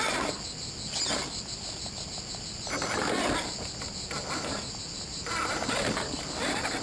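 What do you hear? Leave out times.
1/10 Axial SCX10 RC scale crawler's electric motor and gears whining, the pitch rising and falling with the throttle, with short crunches of the tyres over dry pine needles and gravel.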